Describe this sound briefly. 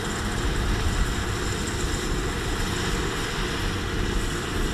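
Kubota DC-70 rice combine harvester running steadily with its diesel engine's low hum.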